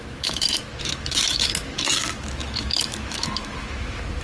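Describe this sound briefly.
Small plastic building bricks clicking and clattering against each other and a wooden tabletop as hands sift through a loose pile of pieces, in scattered clusters of sharp clicks.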